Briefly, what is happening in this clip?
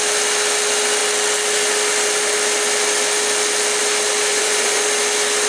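Belt grinder running steadily, its abrasive belt hissing over a steady whine as the edge of a large Bowie knife is sharpened on the slack part of the belt.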